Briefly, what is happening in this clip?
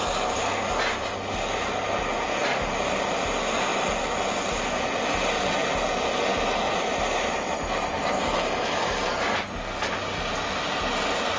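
Handheld gas-cartridge torch burning with a steady hiss, its flame heating a steel pulley's hub for a hot fit onto a motor shaft.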